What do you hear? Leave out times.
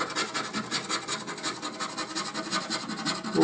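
A coin scraping the scratch-off coating of a paper scratchcard in quick, repeated strokes.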